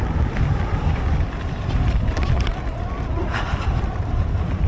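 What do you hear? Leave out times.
Mountain bike riding fast down a dirt trail: steady rumble of tyres and wind rushing over the microphone, with a few sharp knocks as the bike goes over bumps.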